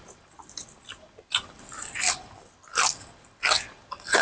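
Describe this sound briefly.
A person biting and chewing a mouthful of raw, crisp green leaves.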